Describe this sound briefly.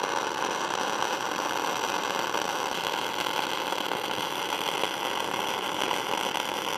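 Flux-cored welding arc, self-shielded flux-core wire run on DC electrode negative with shielding gas added, running steadily. It sounds aggressive, almost like short-circuit MIG, and throws a lot of spatter, because the gas is added to a wire made to run without it.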